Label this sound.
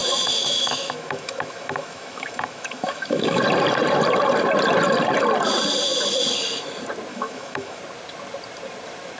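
scuba regulator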